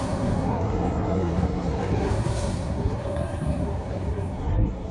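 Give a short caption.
Heavy truck pulling empty flat-top trailers driving past.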